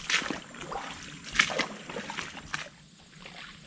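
Footsteps wading through shallow swamp water over mud: an irregular run of splashes and sloshes, dying down in the last second.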